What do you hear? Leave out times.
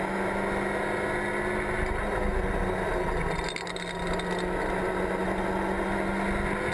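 Locost Seven-style race car's engine at high revs, heard from the open cockpit at racing speed over a constant rush of noise.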